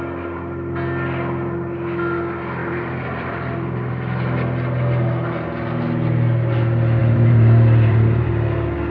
clash of sounds, church bells tolling, my washing machine beeps the end of a spin, low flying propeller aircraft, and the siren test
recorded on a Zoom H5